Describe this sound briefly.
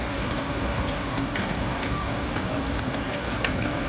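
Chicken and vegetables in tomato sauce simmering in a pan, bubbling steadily, with scattered small pops and clicks.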